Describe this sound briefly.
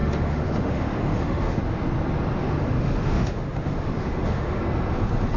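Scania L113 bus's rear-mounted diesel engine running hard, heard inside the saloon as the bus pulls away and accelerates. Its pitch shifts several times.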